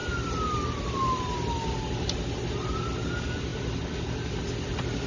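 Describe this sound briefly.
A distant siren wailing, its pitch slowly falling and rising, over a steady low rumble.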